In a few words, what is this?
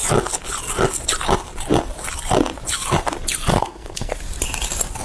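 ice chewing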